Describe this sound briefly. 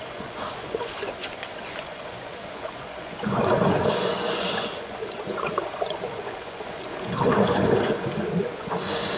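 Scuba diver breathing through a regulator underwater: a short hiss on each inhale.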